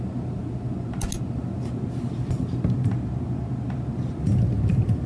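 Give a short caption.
Light tapping on a computer keyboard.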